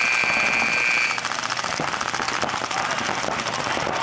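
A paintball field's game-start buzzer sounds a steady high tone that cuts off about a second in. Under it, many paintball markers pop in rapid, continuous fire as the players break out.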